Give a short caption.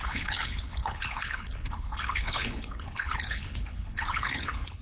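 Water sloshing and dripping in a small basin as hands scoop it over and rub a baby monkey being bathed.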